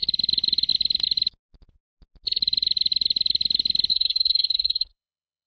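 Prenjak (prinia) giving rapid, rattling trill calls used as a bird-catching lure. There are two long bursts of fast, even pulses, the second starting about two seconds in.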